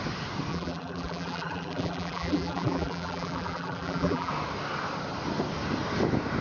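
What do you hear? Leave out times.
Twin-engine jet airliner taxiing toward the listener, its engines running at low taxi power with a steady rushing whine. Wind buffets the microphone with irregular low rumbles.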